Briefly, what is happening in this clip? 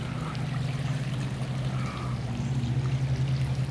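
Floodwater from an overflowing creek flowing steadily, a continuous rush of water.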